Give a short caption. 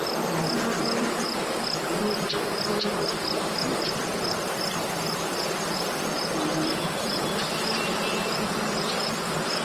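Insects chirping in a summer field.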